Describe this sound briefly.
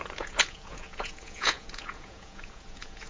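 Close-miked eating: wet chewing, biting and small mouth clicks and crackles as pieces of bony monkfish from a spicy seafood stew are eaten.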